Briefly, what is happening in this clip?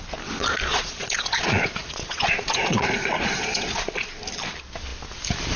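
Close-miked biting and chewing of fresh red grapes: a run of sharp, wet bites and mouth clicks.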